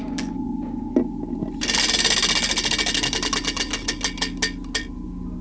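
Hand-spun prize wheel ticking as its rim pegs flick past the pointer. It starts as a fast rattle about one and a half seconds in, then the ticks slow and spread out until the wheel stops about three seconds later. A single sharp knock comes shortly before the ticking starts.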